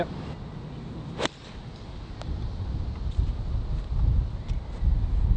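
A golf iron striking the ball off the tee: a single sharp crack about a second in. After it comes a low rumble of wind on the microphone.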